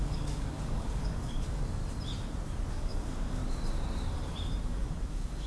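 Outdoor ambience: a small bird giving short high chirps every second or so over a steady low rumble.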